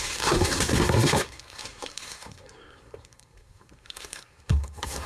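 Cardboard box and plastic packaging rustling and crinkling as they are handled for about two seconds, then faint rustles and a single thump about four and a half seconds in.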